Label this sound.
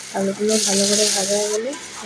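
frying food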